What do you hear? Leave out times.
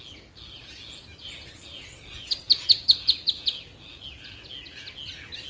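Birdsong.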